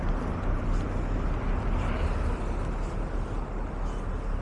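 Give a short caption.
Steady road traffic noise from cars, vans and a motorcycle going by on a city street.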